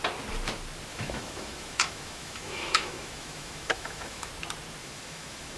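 Scattered faint clicks and taps as a small toy car is picked up and turned over in the hands, its hard parts knocking lightly, about half a dozen in the first five seconds.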